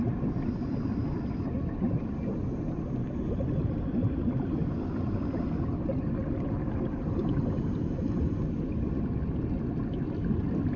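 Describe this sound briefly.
Steady, muffled low rumble of water picked up by a submerged microphone: the dull sound of being under water.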